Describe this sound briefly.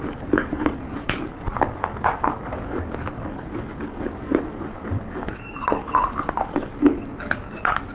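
Close-miked crunching as hard, brittle pieces of a gullak are bitten and chewed.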